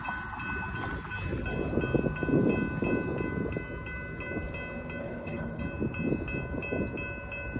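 Railroad grade-crossing warning bell ringing steadily, about three strikes a second, with its ringing tones held between strikes.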